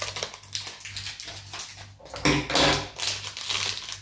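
Small plastic blind bag being cut and pulled open by hand: a run of small crinkles and clicks, louder about two and a half seconds in.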